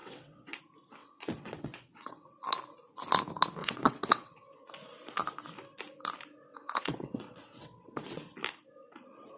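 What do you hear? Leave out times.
Close-up crunching and chewing of hard, dry clay chunks bitten from a piece held at the mouth.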